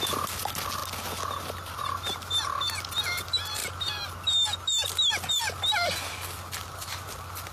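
Wolves whining and yipping in a quick run of short cries that slide down in pitch, clustered in the middle of the stretch.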